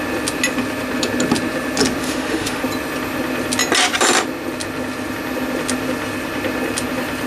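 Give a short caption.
Metal clicks and clinks as a small brass part is taken out of a lathe's three-jaw chuck, turned round and refitted.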